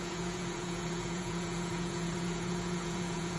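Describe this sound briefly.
Crane's engine running with a steady hum while it lowers a heavy wall panel.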